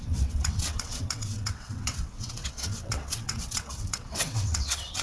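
Mortar grouting gun being worked along the joints between stone paving slabs: faint, irregular clicks and scrapes.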